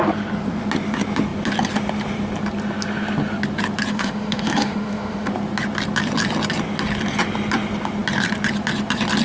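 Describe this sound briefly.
Metal spoon stirring a thick garlic sauce of mayonnaise and yoghurt in a ceramic bowl: many small, irregular clicks and scrapes of the spoon against the bowl.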